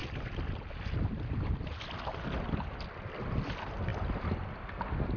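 Wind buffeting the microphone, with the splash of kayak paddle blades dipping and lifting on each stroke and water sloshing around the hull.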